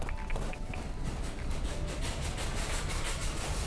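Rubbing and clicking handling noise on a handheld phone microphone over a steady low rumble of store ambience, with a few short faint tones in the first second.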